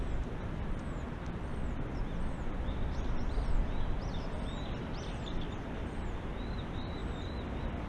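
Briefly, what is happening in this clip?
Small birds chirping and trilling over a steady rushing outdoor background.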